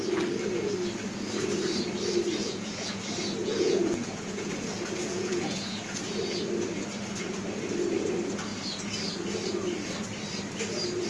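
Teddy pigeons cooing: a run of low coos that repeats about once a second.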